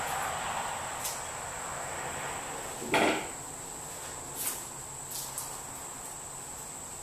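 Hands handling a rolled microfiber towel and its packaging: soft rustling, then one brief loud rasp about three seconds in, followed by a few faint light clicks.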